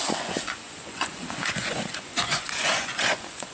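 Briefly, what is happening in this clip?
Pages of a hardback picture book being turned and smoothed flat by hand: faint, irregular paper rustling and crinkling with small clicks and taps.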